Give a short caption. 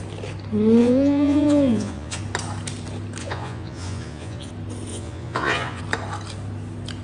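A person chewing the last bite of seafood.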